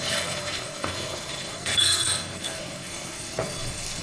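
Spice masala of onion, ginger-garlic paste and ground spices sizzling in oil in an aluminium kadai as a wooden spatula stirs and scrapes it through, the stage where the masala is fried until the oil separates. About two seconds in the spatula knocks the pan with a sharp ringing clink.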